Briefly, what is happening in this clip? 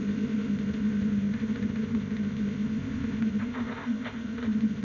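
Drone motors and propellers running at a steady hover-and-cruise pitch, heard loud from the camera mounted on the drone.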